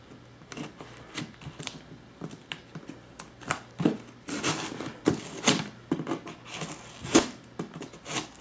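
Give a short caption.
Knife blade cutting and scraping through the plastic wrap and tape on a cardboard box, a run of irregular short scratches and tears.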